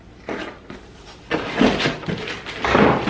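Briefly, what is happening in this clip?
A camera body being unwrapped from a crinkly white bag.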